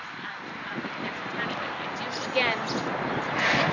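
A woman's voice speaking over microphones, with a low engine rumble from passing traffic or an aircraft that fades out right at the end.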